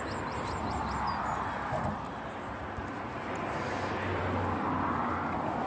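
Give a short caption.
Road traffic passing on the bridge beside the footway: a steady hiss of tyres and engines.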